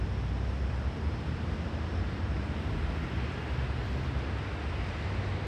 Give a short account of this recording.
Nauener Platz in Berlin was recently remodeled and reconstructed by urban planners and acousticians in order to improve its ambiance – with special regard to its sonic properties. One of the outcomes of this project is a middle-sized noise barrier (gabion wall) reducing the crossroads’ traffic noise on the playground by 3 dB. Starting below the noise barrier, I lifted the microphone over the wall while recording and dropped it below again.